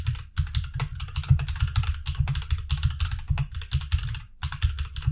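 Fast typing on a 60% mechanical keyboard with red switches: a rapid, uneven run of key clacks, with a brief pause about four and a half seconds in.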